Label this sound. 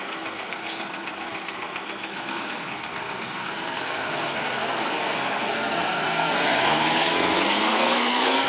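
car engine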